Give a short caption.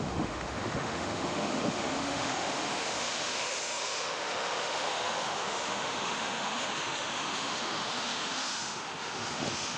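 Ford M8 six-wheeled armored car driving away across a rough field, its Hercules six-cylinder petrol engine running steadily under load.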